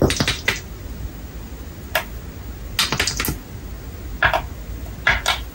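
Slime being pressed and stretched by hand, giving off quick clusters of small crisp clicks and pops, five bursts in all.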